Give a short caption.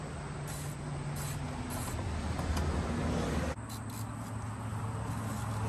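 2019 Yamaha YZ250X's single-cylinder two-stroke engine idling after a cold start, its idle wandering up and down rather than holding steady.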